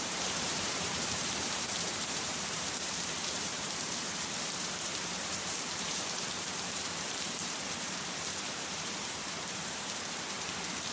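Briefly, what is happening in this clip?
Gentle rain falling steadily: an even hiss of rain on a surface, with scattered single drops ticking through it.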